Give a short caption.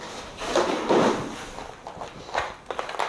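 Packing material and a plastic-wrapped antenna tube being handled on a hard floor: irregular rustling and scraping with a few sharper bumps.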